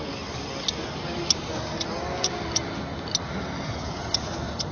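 A string of sharp, high-pitched clicks at uneven intervals, roughly two a second, over a faint steady background.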